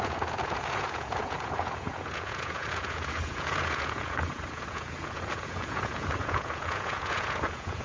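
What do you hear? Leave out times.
Wind rushing over the microphone, with road and engine noise from a motorbike riding along a street.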